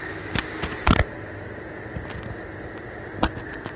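A few sharp knocks and clicks in a quiet room, the loudest a quick double knock about a second in, with another knock near the end and faint ticks between.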